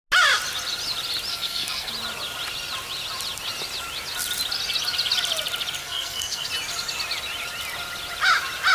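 American crow cawing: one loud caw as the sound cuts in, then two more near the end, over many short high chirps and trills.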